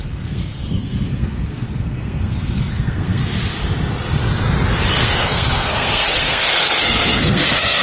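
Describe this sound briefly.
JetCat P20SX miniature kerosene turbine in a foam MB-339 model jet whining in flight.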